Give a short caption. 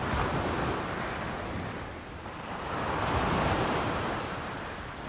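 Ocean surf breaking on the shore, mixed with wind. It rises and falls in slow swells.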